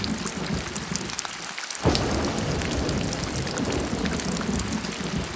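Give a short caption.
Heavy rain with thunder.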